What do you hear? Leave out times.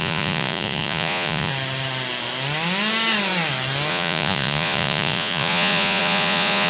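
Stihl MS200T top-handle two-stroke chainsaw cutting through the trunk of a sweet gum at its base. The engine pitch keeps dropping as the chain bites and rising again as it is throttled.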